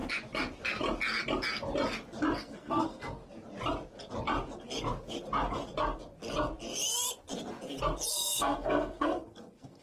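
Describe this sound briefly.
Pietrain piglets squealing and grunting in rapid, dense calls as they are caught and held for iron injections.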